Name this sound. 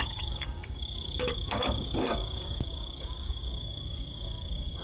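toy motor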